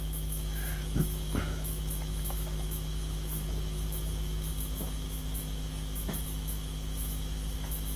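Crickets chirping faintly, a stream of short, very high-pitched pulses, over a steady low hum. Two soft knocks sound about a second in.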